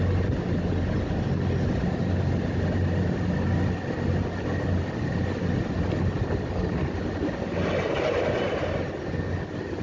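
Steady low machine hum, with a single sharp click about half a second in.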